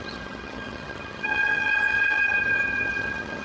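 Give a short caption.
DE10 diesel locomotive's horn.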